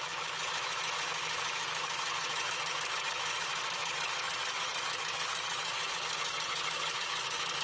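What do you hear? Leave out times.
1936 Indian Four's air-cooled inline four-cylinder engine running steadily at idle.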